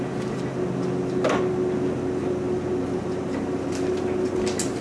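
A steady low hum of a few fixed tones, like a running appliance or fan, with a couple of faint clicks, one about one and a half seconds in.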